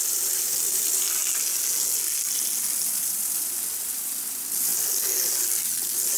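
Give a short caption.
Water spraying onto wet deck boards in a steady hiss.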